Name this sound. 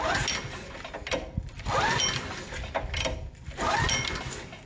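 pull starter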